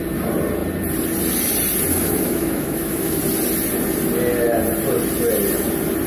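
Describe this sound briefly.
Carpet-cleaning extraction wand, a 14-inch titanium wand fed by a small truck-mount unit, pulled in strokes across carpet. The suction runs as a steady drone with a constant hum and a high hiss that swells and fades in a regular rhythm.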